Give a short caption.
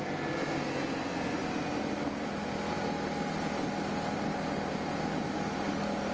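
Motorcycle engine running at a steady road speed, with a constant rush of wind and road noise.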